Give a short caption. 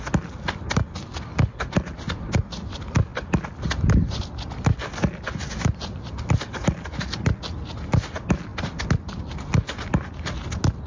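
A football kicked repeatedly against a concrete wall and played back first-time.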